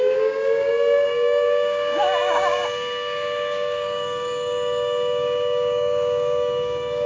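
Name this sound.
siren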